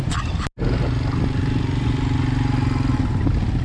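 A vehicle engine running steadily at low revs, with a momentary dropout in the sound about three-quarters of a second in.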